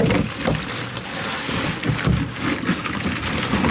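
Packaging rustling and crinkling, plastic wrap and foam, as items are pulled from a cardboard box, with several knocks among it and a louder thump a little past two seconds in.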